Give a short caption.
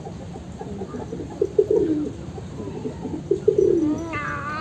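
A restrained chicken giving a run of short, low repeated calls.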